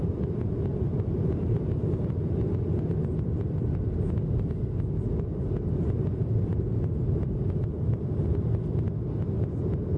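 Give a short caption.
Steady low rumble and rush of engine and airflow noise inside the cabin of a Boeing 737-700 in flight, its CFM56-7B turbofans running evenly with no change in pitch.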